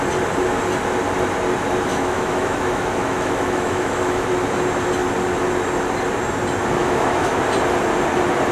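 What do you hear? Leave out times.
Interior running noise of a chopper-controlled Nagoya Municipal Subway 3000 series train travelling between stations.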